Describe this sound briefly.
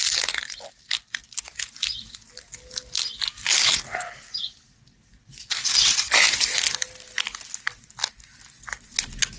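Dry wood-chip mulch and papery garlic leaves crunching and rustling in irregular bursts as a hand digs around a garlic bulb to pull it up.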